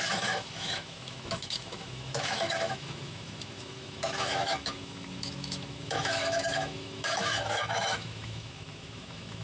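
A perforated steel spatula scraping and clinking against a stainless wire skimmer as fried biscuits are scooped out of the oil, in about seven short strokes a second or two apart.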